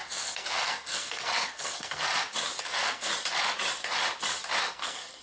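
Rhythmic scraping strokes from kitchen work at the counter, about four a second, fading out near the end.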